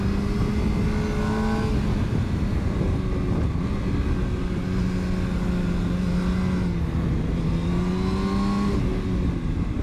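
Motorcycle engine running steadily under load on a mountain-pass climb. Its note rises briefly about a second in and again near the end, then falls away, over a continuous rush of wind and road noise on the rider's microphone.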